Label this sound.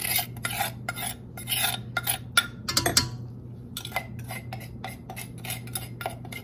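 stand mixer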